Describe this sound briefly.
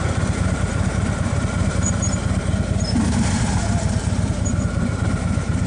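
Motorcycle engine running at road speed under steady wind and road noise.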